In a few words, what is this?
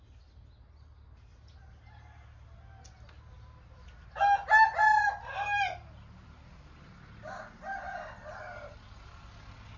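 rooster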